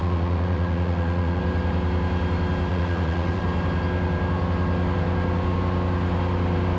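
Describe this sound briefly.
Ventrac 4500Z compact tractor running steadily under load with its 72-inch finish mower deck cutting tall grass, heard from inside the cab: an even, unchanging engine hum.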